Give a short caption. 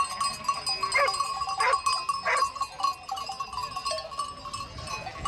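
A flock of sheep bleating, many short calls overlapping one another, with bells ringing steadily among them.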